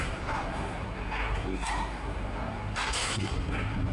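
Flat steel strip and bending tools knocking and scraping on a steel work table, several separate metal clanks, over a steady low hum.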